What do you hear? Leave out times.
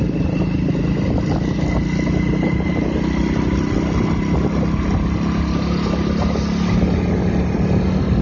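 Vehicle engine running steadily at a cruise, with wind and road noise.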